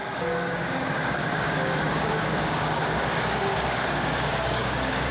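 Passenger train at a station platform, its diesel engine running with a steady low rumble under a wide, even hiss of noise.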